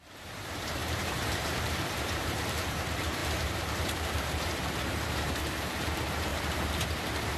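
Steady rain falling in a downpour, fading in after a brief gap near the start, with scattered drop ticks through it.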